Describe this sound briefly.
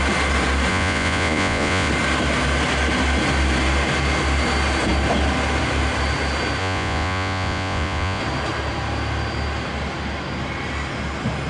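KiHa 40-series diesel railcar pulling away, its diesel engine throbbing with a steady low hum and the rumble of the wheels on the rails. The sound fades gradually as the train recedes.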